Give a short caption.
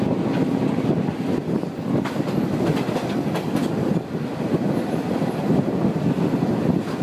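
Passenger train of the Chihuahua al Pacífico railway (the Chepe) running along the track, heard close up from an open doorway of a car: a loud, steady rumble of wheels on rail with frequent clicks and clatter.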